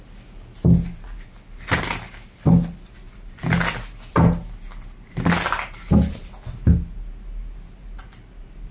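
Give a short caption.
A deck of tarot cards being shuffled and handled, with about a dozen short, sharp knocks and taps as the cards are squared and set down against the table.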